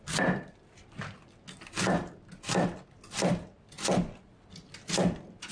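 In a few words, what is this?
kitchen knife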